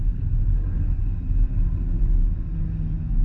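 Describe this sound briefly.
Car driving: a steady low engine and road rumble.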